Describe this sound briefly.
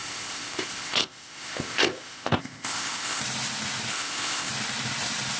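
Diced onion, pepper and aubergine sizzling in hot oil in a frying pan.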